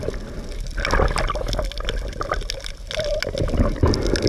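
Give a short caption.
Water gurgling and sloshing heard through the waterproof housing of a submerged camera.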